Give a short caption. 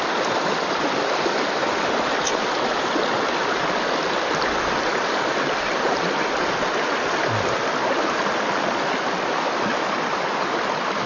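River water rushing steadily over rocks, an even, unbroken rush.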